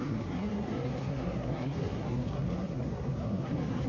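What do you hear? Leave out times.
Kobe Electric Railway Arima Line electric train running steadily, heard from on board as it climbs a steep gradient: a constant rumble of wheels on rail with a steady hum.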